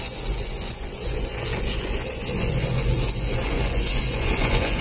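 Stick (arc) welding with a Sasuke inverter welder and a 3.2 mm electrode: the arc makes a steady sizzling hiss as a bead is run. The rod is old stock that has been stored for years.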